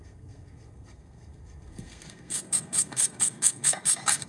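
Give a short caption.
A hand socket ratchet clicking in quick back-and-forth strokes, running 12-point flywheel bolts into the crankshaft through the flexplate.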